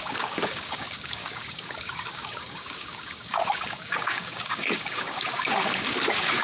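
Husky puppy pawing and splashing the water in a plastic kiddie pool: little sound at first, then a few short splashes from about three and a half seconds in and a longer burst of splashing near the end.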